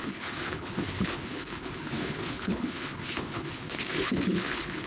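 Plastic wrap on a pack of pull-up training pants crinkling and rustling as the pack is slid out of a cardboard box, with a couple of soft knocks near the end.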